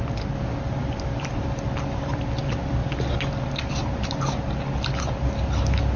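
An old Miniature Schnauzer chewing food: faint, irregular wet clicks and smacks of its mouth.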